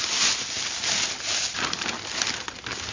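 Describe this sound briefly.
Plastic bags crinkling and rustling in irregular bursts as hands rummage through a cardboard box of bagged fabrics.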